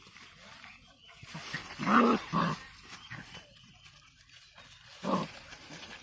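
Puppies play-fighting, with short dog vocalisations: a quick pair about two seconds in and a single one at about five and a half seconds.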